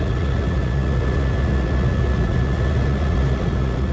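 Tour helicopter in flight heard from inside the cabin: a steady, loud low drone of rotor and engine with a thin steady whine above it, starting to fade at the very end.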